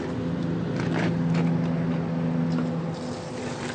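Engine idling with a steady hum; its lowest tone drops away about three seconds in. A few light metallic clicks come from a fitting being worked under a cementing pump truck.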